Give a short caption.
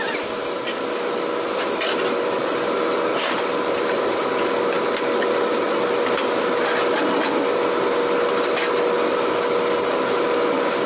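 Warm water sizzling and hissing as it is poured onto a hot flat-top griddle and steams off, over a steady hum, with scattered sharp clicks and scrapes.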